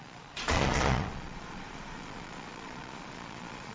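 A single loud thump with a short rushing noise about three-quarters of a second in, dying away within half a second, over steady room tone.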